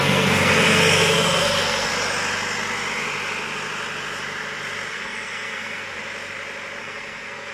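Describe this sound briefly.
Stage 3 tuned 2004 Audi A4 B6 Avant's 1.9 TDI four-cylinder diesel, with a bigger turbo and a custom 3-inch turbo-back exhaust, driving past.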